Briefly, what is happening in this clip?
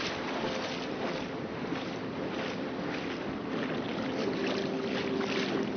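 Shallow surf washing over sand, a continuous hiss broken by repeated small splashes, with a steady low hum underneath.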